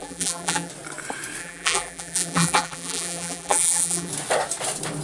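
Irregular light taps, clinks and short scrapes of hands and bangles against a steel plate as a potato filling is mashed and mixed by hand, over a faint low hum.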